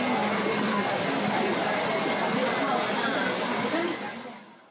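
Handheld hair dryer running steadily, with faint voices under it, fading out to silence near the end.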